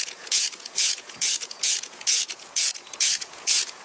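Ratchet wrench with a 10 mm socket on an extension backing out a cylinder head cover bolt, its pawl clicking in short bursts about twice a second with each back-swing of the handle.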